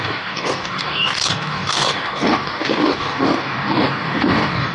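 A person chewing and crunching food close to a clip-on microphone, a run of short crunches about two or three a second, the loudest two early in the run.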